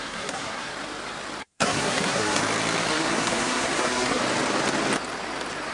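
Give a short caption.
Urban street traffic: a steady mix of motor vehicle engines and street noise with indistinct voices, changing abruptly at several cuts between shots.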